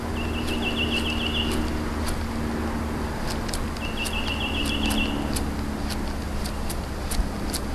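A songbird singing a short, fast, high trill three times, about every four seconds, over scattered faint clicks.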